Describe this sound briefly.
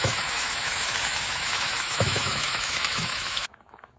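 Peppers frying in oil in a cast-iron skillet over a wood fire: a loud, dense sizzle, with a few knocks as the pan is shaken.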